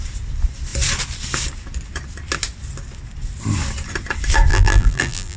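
Rustling of a nylon stuff sack and light clicks of metal as a nested cook pot is worked down into the bag and the drawstring is pulled shut, loudest about four and a half seconds in.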